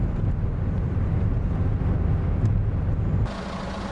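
Steady low rumble of engine and road noise inside a moving car's cabin. About three and a half seconds in, it cuts abruptly to a thinner, hissier outdoor street noise.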